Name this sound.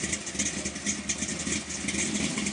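car engine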